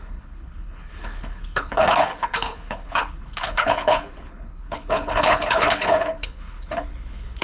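Hand tools and wires clicking, scraping and rattling in several short spells, with a sharp click near the end, as the electrical supply wires on top of a water heater are worked loose.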